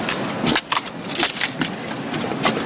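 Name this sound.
footsteps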